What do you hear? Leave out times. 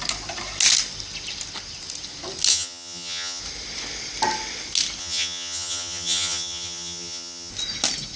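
Dry branches being snapped for firewood, by hand and under a foot.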